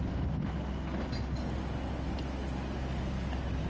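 The small tug's engine running steadily as it pushes a car-ferry float across the water, a low rumble, with wind gusting on the microphone in the first second.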